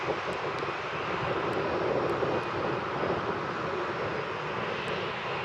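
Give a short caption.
Airbus A320's jet engines running at taxi power as it rolls onto the runway.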